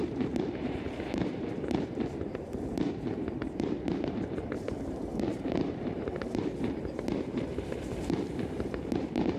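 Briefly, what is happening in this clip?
Aerial firework shells bursting in a fireworks display.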